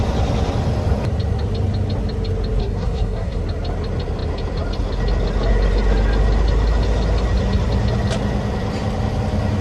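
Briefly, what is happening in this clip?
Diesel engine of a 2004 Volvo VN semi tractor running at low road speed, heard from inside the cab as a steady low rumble.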